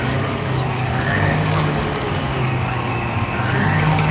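Electric stand mixer running, its wire whisk beating eggs, brown sugar and oil in a stainless steel bowl: a steady motor hum.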